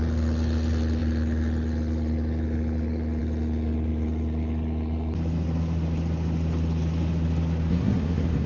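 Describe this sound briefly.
Kubota DC-93 combine harvester's diesel engine running steadily as the machine cuts and threshes rice.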